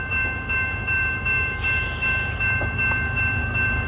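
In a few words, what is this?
crossing bell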